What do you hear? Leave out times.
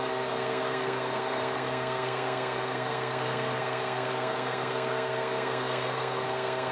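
Boat engine running at a steady drone under way, over the constant rushing hiss of the churning wake behind the stern.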